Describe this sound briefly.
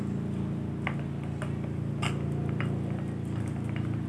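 Silicone spatula stirring a thick white paste in a glass bowl, with scattered light clicks and taps as it knocks against the glass, over a steady low hum.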